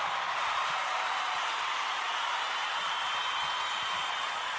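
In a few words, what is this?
applause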